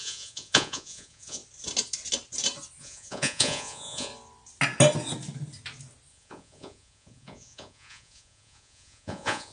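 Clinks and knocks of kitchen utensils against a stainless-steel mixing bowl as ingredients are handled and added; one clink rings briefly about three and a half seconds in and a heavier knock follows about a second later.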